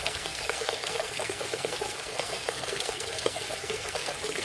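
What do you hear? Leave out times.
Small cascade of water trickling down over stacked rocks and splashing into a shallow pool, a steady splashing without pauses.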